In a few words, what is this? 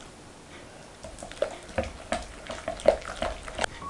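kitchen utensils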